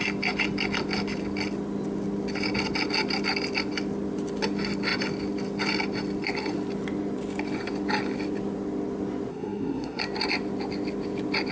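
Table knife cutting through a pancake and scraping on the plate beneath, in short scratchy bursts every second or two, over a steady low hum.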